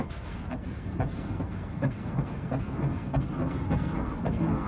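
Steam roller and traction engine under way, towing their vans. Their exhaust beats chuff about twice a second over a steady low rumble, getting louder toward the end.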